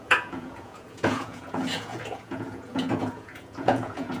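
A metal spatula clinks once against an aluminium pot, then stirs with several irregular wet scraping strokes as fried potatoes are mixed into the simmering rice and moong dal.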